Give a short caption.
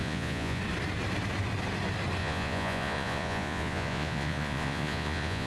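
A CSX manifest freight train's cars rolling past close by: steel wheels running on the rails make a steady, loud noise throughout.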